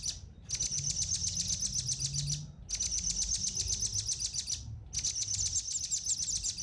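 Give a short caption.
Velvet-fronted nuthatch calls, male and female.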